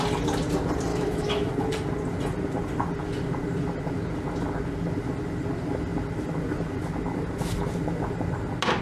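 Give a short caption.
Steady hum and rushing noise.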